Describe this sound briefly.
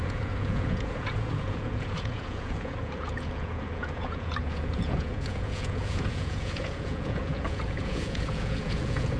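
Wind buffeting the microphone on a small open boat on choppy water, with scattered light knocks and splashes.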